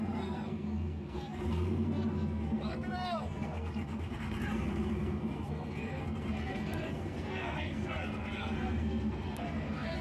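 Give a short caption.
Car engines running loud and close, with crowd voices around them.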